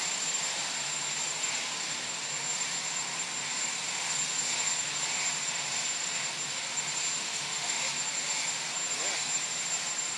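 Steady aircraft engine noise running on without change, under faint voices.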